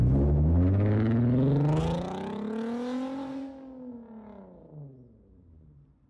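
VW Golf R32's 3.2-litre VR6 engine through an aftermarket DP exhaust, revving hard as the car pulls away. The engine note climbs in pitch, then drops and fades as the car moves off down the road.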